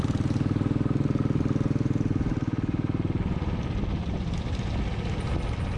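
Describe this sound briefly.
Motorcycle engine running steadily while riding along a road, with wind and road noise.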